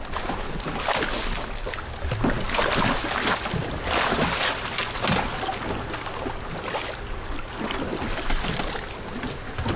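Wind buffeting the microphone and water lapping around a small fishing boat at sea, swelling a few times into louder surges.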